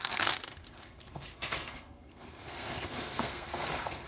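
Plastic packaging of craft supplies rustling and crinkling as it is handled and set aside. There is a short louder crinkle right at the start, then soft, uneven rustling.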